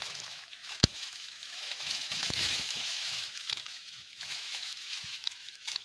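Crackling rustle of dry leaves and twigs being handled and pushed through, with a sharp snap about half a second in and a few lighter clicks.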